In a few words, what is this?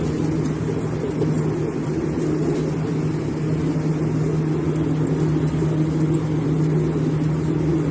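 pigeon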